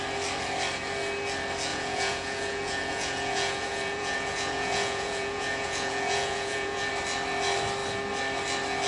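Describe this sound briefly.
Clog-making copy lathe running, its motor and spinning cutters carving a wooden clog blank to follow a model shoe. A steady machine hum with a rough cutting noise over it.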